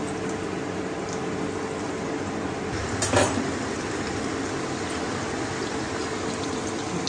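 Breaded chicken balls deep-frying in hot oil, a steady bubbling hiss. A single short knock comes about three seconds in.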